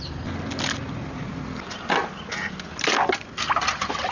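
Heavy knife chopping beef and bone on a wooden log: single sharp chops about a second apart, then a quicker run of lighter knocks near the end.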